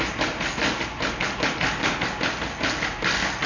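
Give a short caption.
Solo12 quadruped robot's feet tapping rapidly and unevenly on foam floor mats as it steps to keep its balance while being pushed, over a steady whine from its leg motors.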